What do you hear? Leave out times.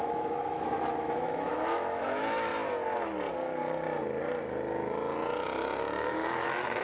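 Yamaha YZR-M1 MotoGP bike's crossplane inline-four engine being revved.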